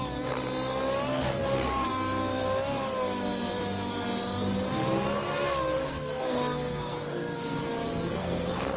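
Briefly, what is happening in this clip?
Large SAB Goblin RC helicopter flying aerobatics: a loud, steady whine whose pitch keeps bending up and down as the rotors and drive change load through the manoeuvres.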